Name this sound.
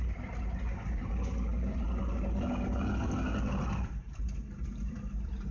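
truck engine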